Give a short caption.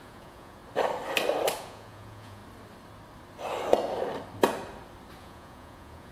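Heavy-duty full-extension ball-bearing steel drawer slide being slid out and pushed back by hand.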